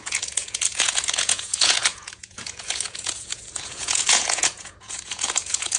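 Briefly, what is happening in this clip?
Foil wrapper of a trading-card pack being torn open and crinkled by hand, in irregular crackling rips.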